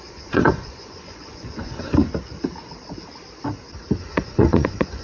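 Wood chisel struck with a piece of wood, cutting into a plank: irregular sharp knocks, the loudest about half a second in and a quick run of them near the end.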